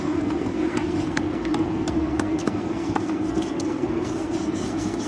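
A steady low hum runs throughout, with scattered light clicks and scrapes from a knife working a parrotfish on a wooden chopping block as it is filleted.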